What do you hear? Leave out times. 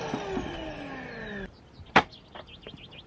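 Kärcher AD 4 Premium ash vacuum cleaner's 600-watt motor running with a steady whine, ash and small charcoal pieces crackling and rattling as they are drawn up the metal tube and hose.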